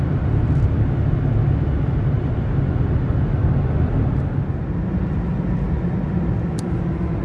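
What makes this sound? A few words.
car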